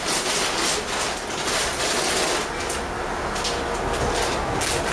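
Samsung Eco Bubble front-loading washing machine in its wash phase: wet laundry and water sloshing and swishing in the turning drum. There is a run of short swishes in the first half, then it goes quieter with two more swishes near the end, as the drum pauses between turns.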